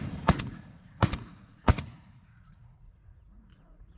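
Four shotgun shots in quick succession within about two seconds, the first two closest together, each with a short echo.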